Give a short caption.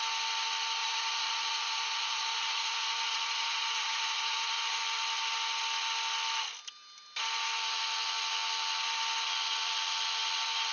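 Metal lathe running while turning a small brass-coloured spacer: a steady, high machine whine with a constant note.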